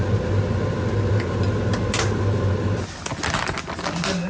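Over a steady low hum at the stove, a spoon clinks once against a simmering stainless-steel stockpot. About three seconds in, the sound cuts to a knife chopping zucchini on a plastic cutting board: several quick strokes.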